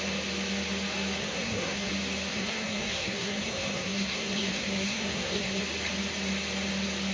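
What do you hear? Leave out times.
Opened VCR playing a tape.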